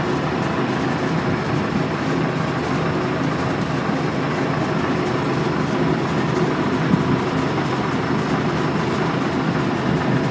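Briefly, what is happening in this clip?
Steady hum of lifting machinery running as the hull is lowered onto the keel.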